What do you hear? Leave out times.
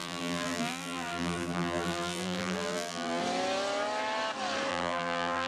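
Historic racing cars' engines revving and passing close by, their pitch rising and falling as they accelerate, change gear and brake. The sound changes abruptly a few times as different cars take over.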